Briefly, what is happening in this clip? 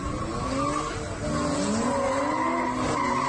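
BMW 3 Series drift car sliding: the engine revs up and down over and over while the tyres squeal.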